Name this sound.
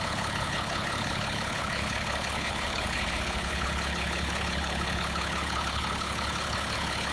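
truck engine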